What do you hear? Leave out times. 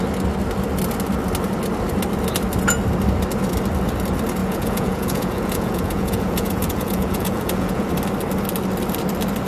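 Truck-mounted borewell drilling rig running steadily: a constant, even machine hum with a scatter of sharp clicks and ticks throughout.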